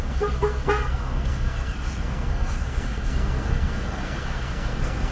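Steady low rumble of city street traffic, with a car horn giving a few quick short toots about half a second in.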